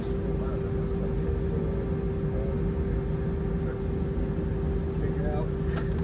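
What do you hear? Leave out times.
Cabin noise of an Airbus A319-132 taxiing, heard inside the cabin over the wing: its IAE V2500 engines idling as a steady low rumble with a constant hum-like tone on top.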